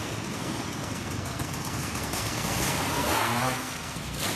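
Race car engines running at speed, one growing louder about three seconds in and then fading.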